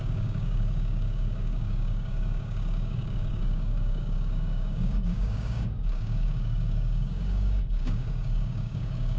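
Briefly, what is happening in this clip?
Roll-off truck's engine running steadily at low revs, heard from inside the cab as the truck is manoeuvred slowly into position.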